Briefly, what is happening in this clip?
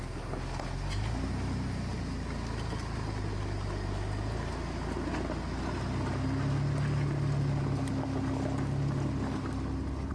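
Jeep engines working at low speed as the Jeeps crawl up a rutted, rocky off-road trail, the engine note rising and falling with the throttle.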